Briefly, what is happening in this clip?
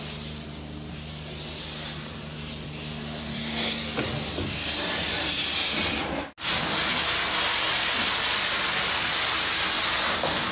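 Truck-mounted carpet-cleaning system running.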